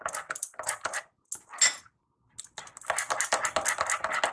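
Metal spoon clicking against a glass bowl while stirring thin flour-and-jaggery batter: rapid clinks, several a second, with a short pause a little past halfway.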